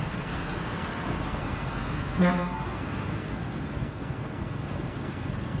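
A vehicle horn gives one short toot about two seconds in, over steady street traffic noise.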